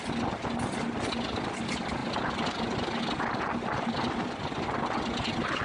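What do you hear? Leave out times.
Class 33 diesel locomotive's Sulzer eight-cylinder engine running steadily as it hauls the train, mixed with the rumble of the wheels on the track.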